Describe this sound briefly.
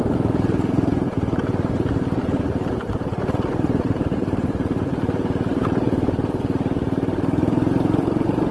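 Motorcycle engine running steadily on a ride along a rough dirt road, swelling slightly in loudness now and then.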